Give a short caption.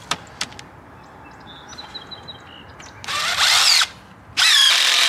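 Cordless drill driving screws into wooden trellis poles.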